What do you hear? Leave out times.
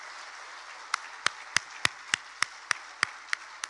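A roomful of people applauding steadily.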